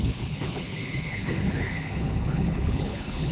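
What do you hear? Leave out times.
A tram running along its track, heard from inside the car: a steady, loud low rumble of motors and wheels on rail, easing off briefly a couple of times. A few short, faint high squeaks come and go.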